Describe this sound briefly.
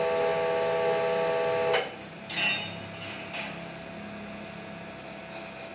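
Hydraulic system pressurising the repaired cylinder.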